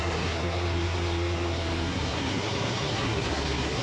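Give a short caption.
Ford 351 Windsor V8 idling steadily on a newly fitted HEI distributor while the distributor is turned to set the ignition timing to 15 degrees.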